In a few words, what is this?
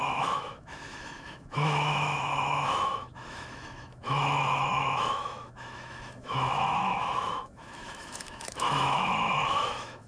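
human gasping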